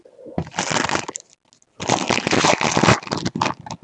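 Plastic wrapping on trading-card packs being torn open and crinkled by hand: two long tearing rips, then a run of short crackles near the end.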